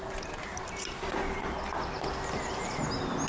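Metal cutlery clinking and scraping on ceramic plates: a handful of light, separate clicks, then a quick run of three or four near the end.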